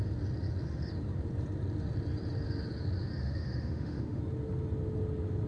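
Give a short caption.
Steady low-pitched cabin noise inside an Airbus A320 in flight, heard from a window seat over the wing: the jet engines and the air rushing past the fuselage.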